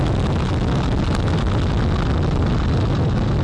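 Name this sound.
rocket launch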